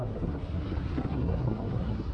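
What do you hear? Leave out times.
Motorcycle running while being ridden at road speed: a steady low engine and road drone with no clear changes in pitch.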